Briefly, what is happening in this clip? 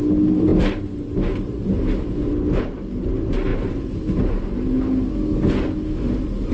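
Evinrude E-Tec 150 two-stroke V6 outboard running steadily at racing speed with a low rumble.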